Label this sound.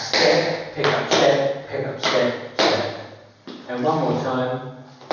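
tap shoes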